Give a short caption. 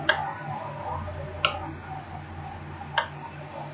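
Computer mouse clicking.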